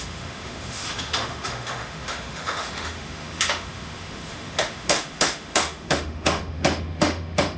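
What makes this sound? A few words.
hammer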